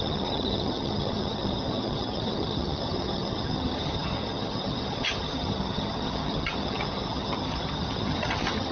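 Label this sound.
insects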